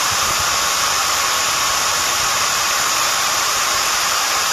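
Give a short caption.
Angle grinder fitted with a homemade paper cutting disc, running at steady speed: a constant whine over a hiss.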